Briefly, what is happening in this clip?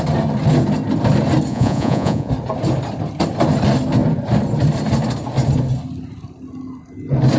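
Tracked hydraulic excavator's diesel engine working under load as the bucket digs in a trench, with frequent scraping and clunks of soil and stones.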